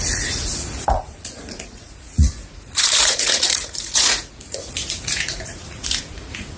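A silicone spatula scrapes soft coffee topping around a stainless steel bowl, with a couple of light knocks. Then a plastic piping bag crinkles in several short bursts as the topping is pushed into it and the bag is handled.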